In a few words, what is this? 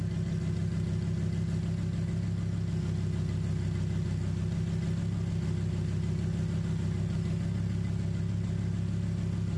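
car engine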